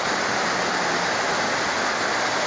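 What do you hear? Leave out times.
Heavy rain pouring down on palm trees, a dense, even hiss of falling water that holds steady throughout.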